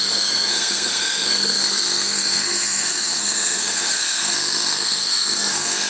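JASIC WF-22L handheld laser gun in laser-cleaning mode, burning paint off a steel tube: a steady high-pitched whine over a hiss, with a faint low hum underneath.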